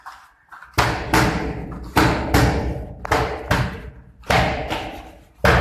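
Boxing gloves smacking into focus mitts in quick combinations, mostly two punches close together about once a second. Each hit rings on in the room.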